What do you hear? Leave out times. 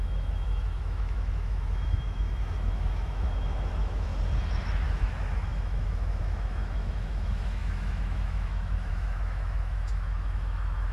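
Diesel freight locomotives running: a steady low rumble that holds at an even level.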